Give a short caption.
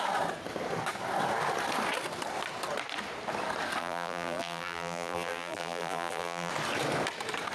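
Skateboard wheels rolling on the smooth concrete of a skate bowl, a steady rolling noise broken by many short clicks and knocks of the board.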